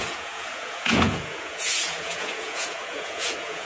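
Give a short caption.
Lead-acid battery plates and separators clacking and knocking as they are handled and stacked.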